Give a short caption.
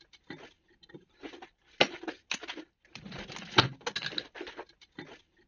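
Metal lathe running and cutting a metal plate, a steady machine noise.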